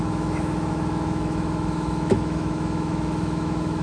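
Steady mechanical hum holding several fixed tones, with one sharp click a little over two seconds in.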